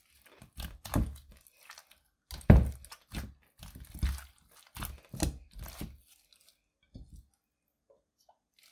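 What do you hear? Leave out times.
Clear slime mixed with crushed black eyeshadow being kneaded, squeezed and stretched by hand, giving irregular sticky squelches, clicks and pops.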